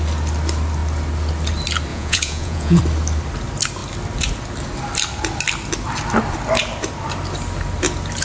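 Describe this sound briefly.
A person eating rice and fried fish with their fingers close to the microphone: chewing and mouth sounds with many small scattered clicks against a plate, over a low hum that comes and goes.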